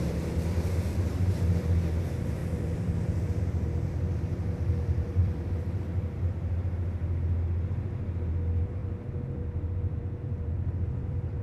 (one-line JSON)
{"title": "Amsterdam, Nederlands - Central station Ferry", "date": "2019-03-28 16:15:00", "description": "Het Ij, Veer centraal station. Crossing the river using the ferry.", "latitude": "52.38", "longitude": "4.90", "altitude": "1", "timezone": "Europe/Amsterdam"}